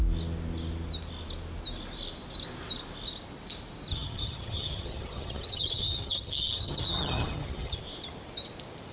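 Songbirds singing: a steady run of short, high, falling chirps, with several birds overlapping in the second half. A brief rush of noise passes under them about three-quarters through.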